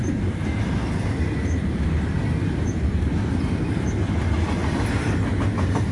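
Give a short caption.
Intermodal freight train of double-stack container well cars rolling past.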